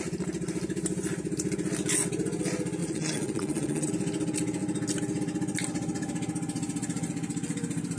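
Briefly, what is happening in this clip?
An engine idling steadily, with a few sharp clicks and crunches from puffed snacks being chewed and picked from the bag.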